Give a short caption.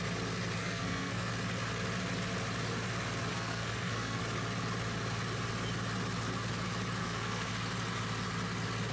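New Idea 705 Uni System power unit running steadily under load while its Uni Chopper forage harvester cuts and chops standing corn for silage: a constant low engine drone with an even rushing noise over it, unchanging.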